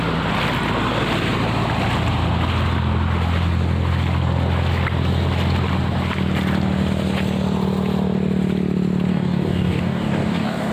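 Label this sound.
footsteps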